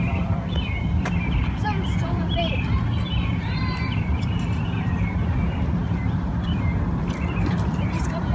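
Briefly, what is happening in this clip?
Steady low background rumble with a faint constant hum, and faint distant voices.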